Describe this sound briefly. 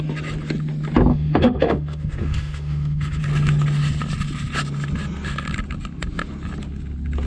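A series of knocks and clunks as a motorhome's bonnet is released from the cab and lifted open, over a steady low hum.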